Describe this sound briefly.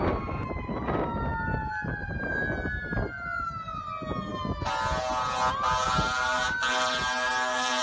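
Emergency sirens wailing, rising and falling, from an ambulance and a fire ladder truck responding to a call.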